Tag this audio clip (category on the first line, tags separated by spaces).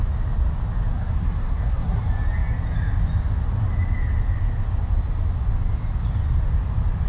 Soundscapes > Nature
alice-holt-forest meadow nature raspberry-pi soundscape